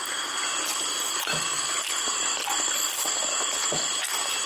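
Someone eating: a few soft clicks and chewing smacks spaced a second or so apart, over the steady high chirring of night insects such as crickets.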